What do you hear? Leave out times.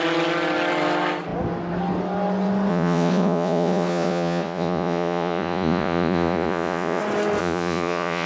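Several historic single-seater racing car engines (Formula 3, Formula Opel and Formula Ford types) running at race speed, the notes overlapping and rising and falling in pitch with gear changes and throttle.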